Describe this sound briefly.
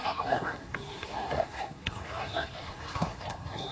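Young children's voices talking and calling.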